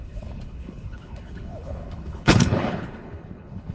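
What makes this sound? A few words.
shotgun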